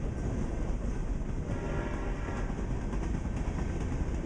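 Approaching Norfolk Southern diesel freight train rumbling steadily. About one and a half seconds in, the locomotive's air horn starts sounding, a faint chord of several steady tones.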